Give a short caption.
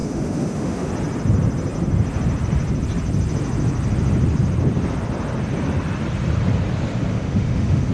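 Landing Dash 8 Q400 twin-turboprop airliner heard as a steady noise, mixed with heavy wind buffeting the microphone.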